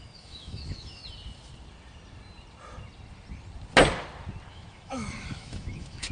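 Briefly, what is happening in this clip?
Bronze sword stabbed down into a car's mild-steel roof.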